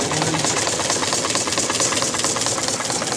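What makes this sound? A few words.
steam engine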